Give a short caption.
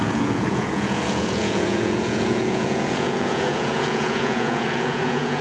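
Engines of several modified race cars running together, a loud steady drone with several engine notes at once.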